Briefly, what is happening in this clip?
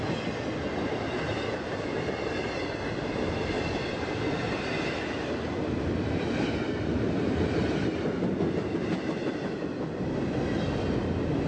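Double-stack container train's well cars rolling past close by: a steady noise of steel wheels on the rails, with a wavering high ring above it.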